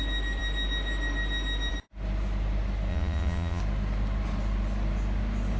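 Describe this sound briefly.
Steady low rumble and hum of a passenger train carriage's interior.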